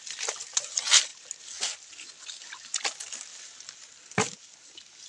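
Scattered splashes and squelches of rubber boots wading through shallow muddy water, with one louder sharp noise about four seconds in.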